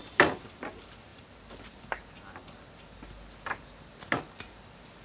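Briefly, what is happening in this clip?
Hammer blows on wooden slats being nailed to a bamboo ladder frame: a few scattered strikes.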